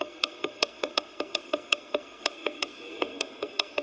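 Quick, steady clicking of small push buttons on an Autonics CN series controller's front panel, about five presses a second, as it is stepped through its input settings. A faint steady high whine lies under the clicks.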